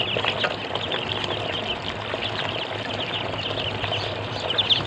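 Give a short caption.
A flock of Muscovy ducklings peeping continuously, many short high calls overlapping into a steady chorus, with a few sharp clicks mixed in.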